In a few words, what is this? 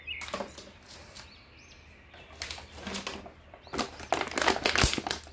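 toy, plastic packaging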